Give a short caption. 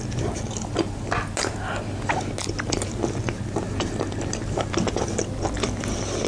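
Close-miked chewing of soft baked chicken-and-mushroom julienne.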